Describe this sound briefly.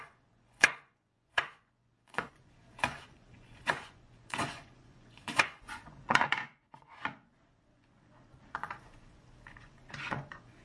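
Chef's knife cutting green onion, chili peppers and onion on a wooden cutting board.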